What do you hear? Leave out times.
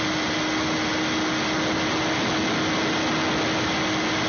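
Electric motor and propeller of a Bix3 foam FPV plane, picked up by the onboard camera.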